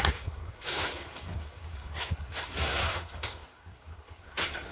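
Rustling and handling noises in a string of short, uneven bursts as a resin cartridge is picked up, over a steady low rumble.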